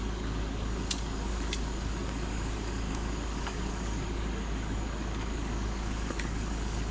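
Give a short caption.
Motor vehicle engine running steadily, with a few sharp clicks now and then.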